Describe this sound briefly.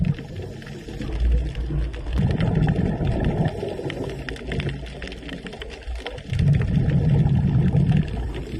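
Underwater sound of a scuba diver breathing through a regulator.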